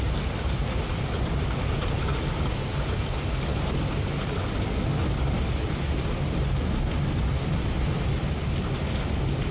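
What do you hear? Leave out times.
Heavy rain pouring steadily.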